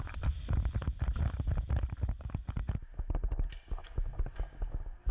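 Airsoft rifles firing in rapid, uneven bursts of sharp cracks and clicks, an exchange of fire that goes on for about five seconds, turning duller about two and a half seconds in.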